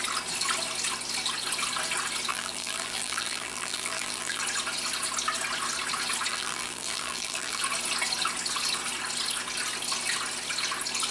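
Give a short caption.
Steady trickling and splashing of circulating water in a home-built overflow aquarium, with a low steady hum underneath.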